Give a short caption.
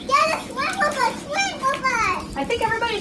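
Young children's high-pitched voices chattering and calling out in play.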